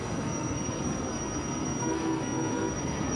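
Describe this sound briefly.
RTA Blue Line light rail train running along the track.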